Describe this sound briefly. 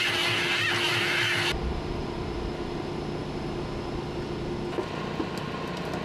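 Steady running of work-site engines and machinery, changing abruptly several times.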